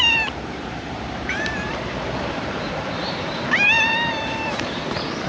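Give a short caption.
Calico cat meowing repeatedly: five meows.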